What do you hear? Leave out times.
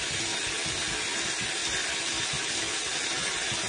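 Bosch electric hand mixer running steadily, its spiral hooks churning butter grains through sloshing buttermilk: the cream has broken and the butter is separating.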